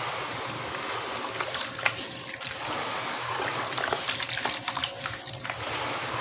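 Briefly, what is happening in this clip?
Hands crumbling and squeezing gritty wet cement in a basin of water.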